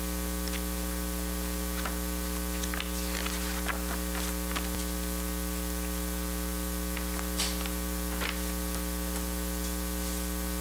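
Loud, steady electrical mains hum in the sound system's audio feed, with a few faint rustles and clicks of papers being handled at the podium microphone.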